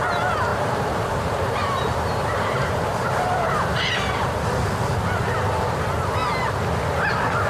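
Canada geese honking in scattered calls over a steady low background rumble.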